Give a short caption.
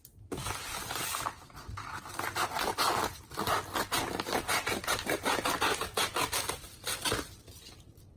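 Paper padded mailer being torn open and crinkled by hand.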